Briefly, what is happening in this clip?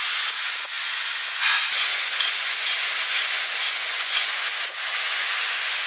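A steady hiss.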